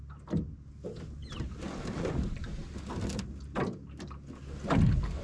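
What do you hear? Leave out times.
Water sloshing against the side of an aluminium boat as a caught bass is released over the gunwale.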